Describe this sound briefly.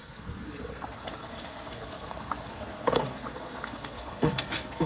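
Chicken simmering in a thick black-pepper masala paste in a pot, bubbling steadily, with a few sharp clacks of a slotted spatula against the pan.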